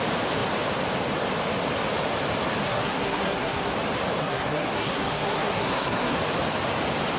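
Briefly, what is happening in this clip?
Rushing water of a rocky mountain river tumbling over rapids, a steady rush.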